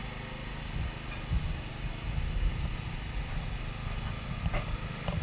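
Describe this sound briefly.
Petrol lawn mower engine running steadily while the radio-controlled mower drives across the lawn.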